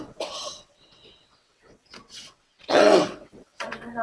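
A person clearing their throat and coughing in short bursts, a couple near the start and the loudest about three seconds in.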